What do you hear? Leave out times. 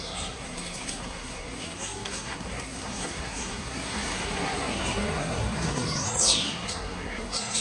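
City street ambience: small birds chirping in short high notes over a steady low traffic rumble.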